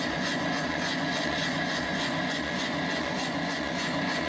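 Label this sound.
drum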